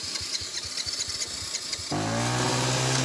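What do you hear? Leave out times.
ATV engine running with an even putter.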